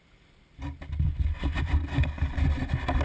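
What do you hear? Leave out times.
Muffled low rumble and knocking picked up by a camera mounted on the front of a motocross bike.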